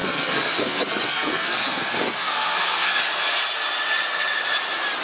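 Boeing 747's four turbofan engines on low final approach: a steady high-pitched jet whine over a broad rush of engine noise.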